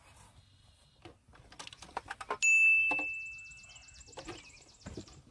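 A few light knocks, then a single sharp metallic ding about two and a half seconds in, ringing on one clear tone that fades away over about two seconds.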